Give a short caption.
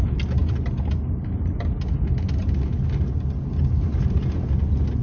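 1988 Toyota Hiace campervan with its 2-litre petrol engine, heard from inside the cab while descending a steep hill: a steady low engine and road rumble with frequent light rattling clicks.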